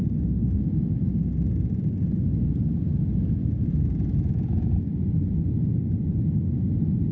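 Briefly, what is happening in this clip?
Steady, loud low rumble inside a passenger jet's cabin during its takeoff run and lift-off: the jet engines at takeoff power and the airframe heard through the fuselage.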